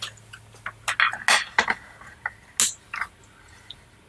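Light clicks and knocks from a small electric sugarcraft steamer being handled and set down on a work table: about a dozen short taps over the first three seconds, the loudest about one and a half and about three seconds in. A faint steady high tone sounds for about a second in the middle.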